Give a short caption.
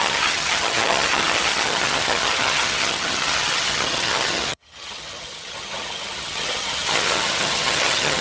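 Steady rush of a tall waterfall falling onto rocks and into a pool.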